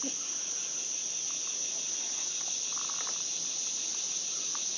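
Steady high-pitched chorus of insects from the surrounding trees, an unbroken drone, with a few faint light knocks around the middle.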